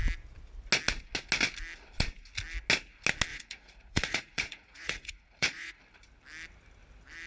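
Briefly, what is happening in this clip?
Duck quacking.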